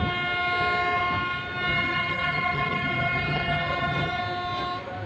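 Railway locomotive air horn sounding one long steady blast of nearly five seconds, dipping briefly about one and a half seconds in. Beneath it runs the rumble of the train's coaches rolling over the track.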